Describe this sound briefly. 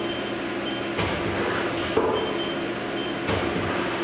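Mori Seiki SL-15MC CNC lathe's 12-station turret indexing from tool to tool.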